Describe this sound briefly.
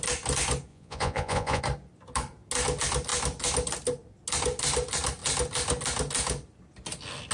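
A 1949 Underwood Champion Finger Flite manual typewriter being typed on: quick runs of key strokes, each typebar clacking against the platen, broken by short pauses.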